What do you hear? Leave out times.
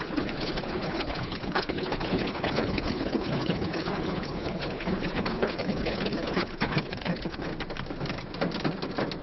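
Hailstorm: hailstones pelting down on the car and the ground in a dense, unbroken clatter of small hits mixed with the hiss of heavy rain.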